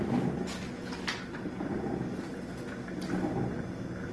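Hamilton Beach coffee maker percolating slowly, a steady low noise with a few faint light clicks.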